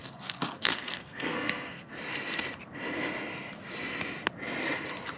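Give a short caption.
A hunting knife cutting through the hip joint to take a hindquarter off a wild boar carcass, with scattered scrapes and crackles from the blade and the leaf litter.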